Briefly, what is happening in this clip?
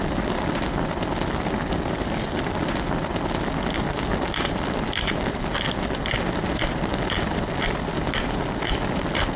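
Braised pollack simmering in a pot, a steady sizzling bubble throughout.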